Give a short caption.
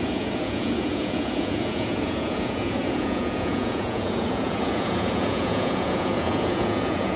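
Becker VTLF 250 rotary-vane vacuum pump running steadily, a constant rushing noise that holds the workpiece down on the router's vacuum table.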